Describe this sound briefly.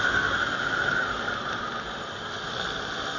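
Wind rushing over the microphone of a moving Yamaha Sniper 150 motorcycle, its small single-cylinder engine running underneath.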